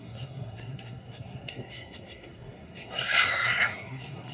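A wet kitten meows once, a drawn-out call about three seconds in, crying in protest at being bathed.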